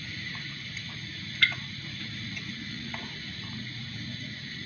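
Cooking oil poured from a plastic bottle into a hot non-stick frying pan, with a faint sizzle and a few small crackles. A single sharp click about one and a half seconds in.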